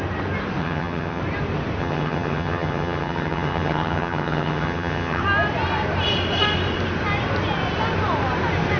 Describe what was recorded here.
in the Park, Traffic Sound, Children and the elderly, Sony Hi-MD MZ-RH1 +Sony ECM-MS907